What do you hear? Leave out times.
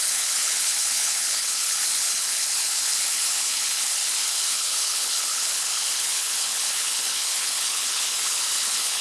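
Atlas Copco ZR75VSD oil-free two-stage rotary screw compressor running under its variable-speed drive at about 2650 rpm, giving a steady, even hiss.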